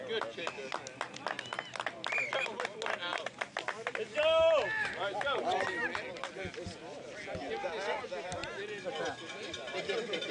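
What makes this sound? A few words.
clapping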